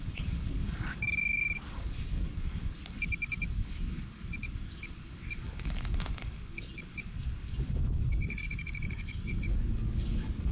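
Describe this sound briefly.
Metal detector beeping: short, steady high-pitched tones, some single and some in quick runs of pulses, as it sounds over a buried target. Underneath are low rustling and knocking handling noises.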